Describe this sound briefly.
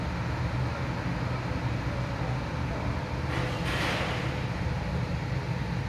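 Kart engines running steadily on the track, a continuous low drone.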